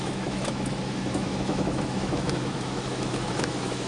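Car engine running at a steady hum while driving on beach sand, heard from inside the cabin, with a few faint clicks and rattles.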